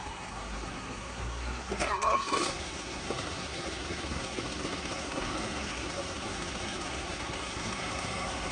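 Freshly assembled Doosan DB58 turbocharged inline-six diesel engine being started for a test run. It cranks, catches with a short loud burst about one and a half seconds in, then settles into a steady idle.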